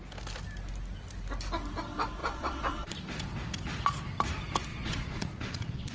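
Chickens clucking in short repeated calls during the first half. Then a wooden pestle strikes a clay mortar three times in quick succession, about a third of a second apart, the first knock the loudest.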